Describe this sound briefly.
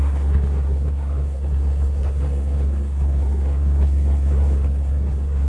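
Mokai motorized kayak's small gasoline engine and jet drive running at a steady throttle under way, a constant low drone that holds the same pitch throughout.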